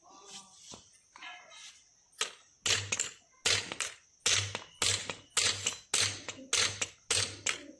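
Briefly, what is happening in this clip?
Hammer blows driving nails into a metal shoe on a water buffalo's hoof.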